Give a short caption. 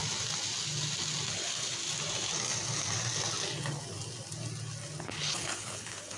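Sizzling and hissing from a whole marinated chicken being charred on metal skewers directly over a gas stove burner flame, as juices drip into the fire.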